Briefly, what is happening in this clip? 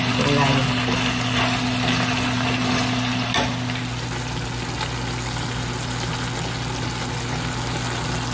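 A cabbage and tofu stir-fry sizzling in a frying pan.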